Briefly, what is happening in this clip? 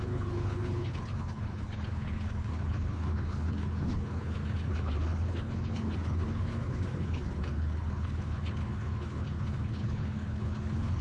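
Renault tractor's diesel engine running, heard from inside the cab, its revs rising and falling several times as the throttle is worked.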